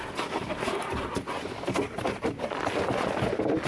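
Cardboard eave baffle being folded and pushed down into the eave by hand against loose cellulose insulation: irregular scraping, rustling and light taps.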